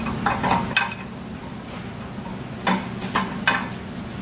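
Steel engine parts of an AMC 360 V8, out of the block during teardown, clinking and knocking against each other and the bench, about seven sharp strikes at uneven intervals, over a steady low hum.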